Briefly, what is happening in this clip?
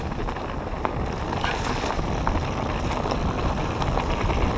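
Mountain bike riding fast down a rocky trail: wind noise on the microphone with tyres on gravel and the bike rattling and clicking over rocks and bumps.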